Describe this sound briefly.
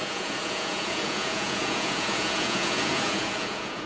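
Ground fountain firework (flowerpot) hissing steadily as it sprays sparks, growing louder.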